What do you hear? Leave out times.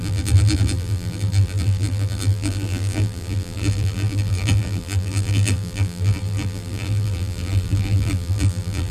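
Irregular small metallic clicks and ticks as a rusty sword's hilt is taken apart by hand: the pommel is turned off the threaded tang and the brass guard is worked loose. A steady low hum runs underneath.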